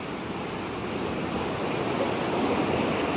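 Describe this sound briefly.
Ocean surf: a steady rush of waves breaking and washing, swelling and easing gently.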